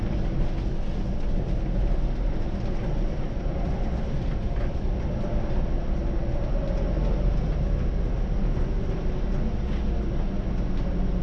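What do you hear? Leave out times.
Scania city bus on the move, heard from the driver's seat: a steady engine and road rumble with a faint whine that slides up and down in pitch as the bus changes speed.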